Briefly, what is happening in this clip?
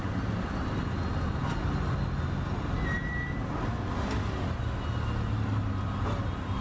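Triumph TR7 race car's engine heard on board at racing speed, its note rising in repeated climbs through the gears and dropping as the car brakes for a corner from over 100 mph and accelerates out again.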